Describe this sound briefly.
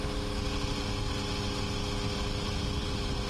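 Yamaha Tracer 900's inline three-cylinder engine heard from the bike itself.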